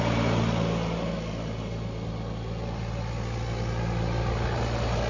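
Mahindra 395 DI Turbo tractor's diesel engine running steadily with an even low hum.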